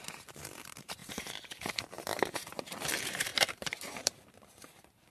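Folded paper catalog and leaflets being handled and unfolded, crinkling and rustling in irregular crackles, with the clear plastic blister packaging rattling among them. The handling stops near the end.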